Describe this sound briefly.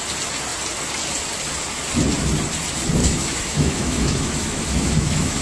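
Steady rain with an even hiss.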